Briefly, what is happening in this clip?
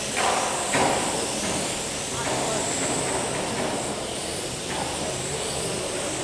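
High-pitched whine of 1/12-scale electric RC pan cars, rising and falling in pitch as they accelerate and brake around the track in a large sports hall.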